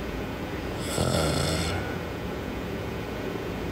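A single deep breath from a man lying in trance, rasping like a snore, about a second in and lasting under a second, picked up close on a clip-on microphone.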